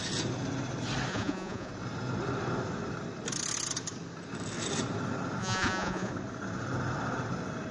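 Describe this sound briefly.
Horizontal veneer slicer running, a steady loud mechanical clatter of gears and moving parts.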